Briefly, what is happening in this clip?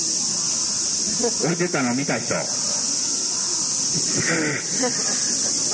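Steady, high, hissing drone of a summer cicada chorus.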